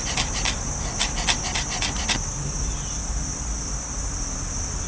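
Chef's knife chopping parsley on a plastic cutting board: a quick run of about a dozen chops, four or five a second, that stops about two and a half seconds in.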